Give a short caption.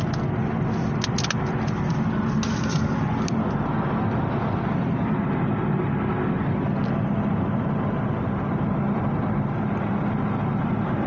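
Steady road and engine noise inside a moving car's cabin. Over the first two-thirds come short clicks and rustles of a plastic DVD case and its paper insert being handled.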